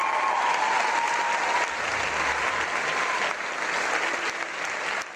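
Theatre audience applauding steadily, many hands clapping at once. A held high tone sinks slightly in pitch and fades out about three and a half seconds in.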